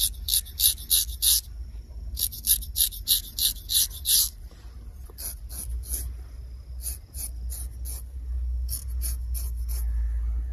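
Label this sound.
straight razor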